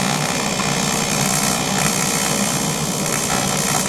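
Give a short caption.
AC TIG welding arc on 0.2 mm drink-can aluminium at 15 A from an Aurora PRO INTER TIG 200 AC/DC PULSE inverter, a steady buzz with hiss. The arc cuts out briefly a few times and strikes again.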